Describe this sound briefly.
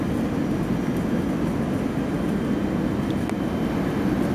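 Steady cabin noise inside an Airbus A321 airliner descending to land: an even rush of engine and airflow noise with a faint high whine held throughout.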